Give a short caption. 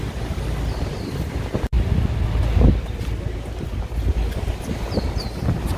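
Wind buffeting the microphone.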